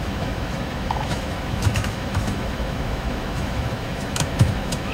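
A few faint, scattered computer keyboard keystrokes over a low steady background hum.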